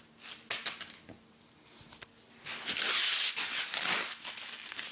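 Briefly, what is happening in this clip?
A piece of paper crinkling and rustling in irregular bursts as a kitten bats, bites and rolls with it.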